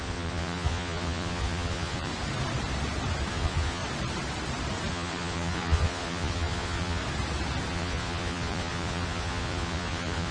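Heavy rain pouring down in a steady, even hiss, with a few faint taps of drops.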